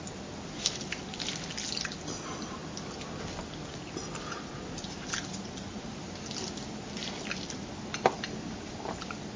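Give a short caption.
Close-up eating sounds: chewing food, with frequent sharp clicks of forks and a serving utensil against ceramic bowls and a metal tray.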